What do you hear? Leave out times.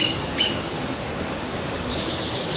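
Small songbirds calling over a steady hiss.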